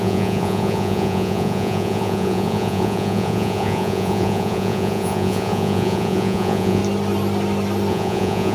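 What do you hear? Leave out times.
Hoover front-loading washing machine running, its motor giving a steady, even hum as the drum turns the wet, sudsy laundry.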